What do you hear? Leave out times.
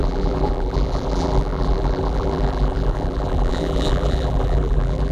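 Tram running at speed, heard from inside the passenger car: a steady running noise of wheels on rail and traction motors.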